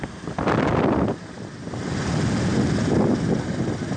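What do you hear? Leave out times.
Wind buffeting the microphone of a phone carried on a moving motorcycle, surging and dropping unevenly, over the noise of the ride.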